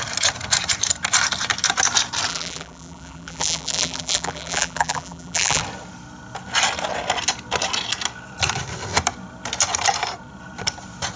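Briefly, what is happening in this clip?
Hard plastic toy playset being handled: an irregular run of clicks, taps and short clattering rattles as its plastic parts and a small toy car are moved.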